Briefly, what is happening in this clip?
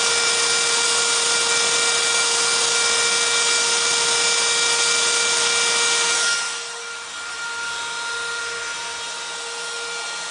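CNC router spindle whining steadily as a fine engraving bit cuts into wood, with a loud hiss of cutting.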